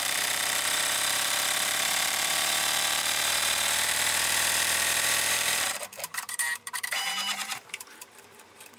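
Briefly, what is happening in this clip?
Baby Lock Enterprise ten-needle embroidery machine running steadily as it sews a satin-stitch border around appliqué frames.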